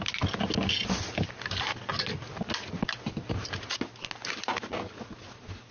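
Steel wood chisel scraping and chipping at set plaster in quick, irregular crunching strokes, clearing the plaster from the end of a PLA pattern's pour spout in a plaster casting mold. The strokes thin out and die away near the end.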